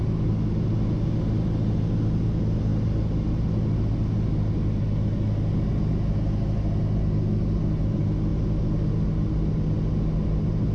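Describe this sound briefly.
Cessna 172's piston engine and propeller droning steadily, heard from inside the cockpit on approach to land.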